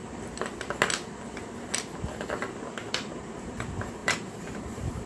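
Pieces of baked clay pot clicking and cracking: a string of irregular sharp clicks, the loudest coming about once a second.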